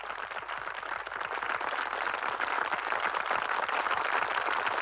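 Studio audience applauding, swelling over the first couple of seconds and then holding steady.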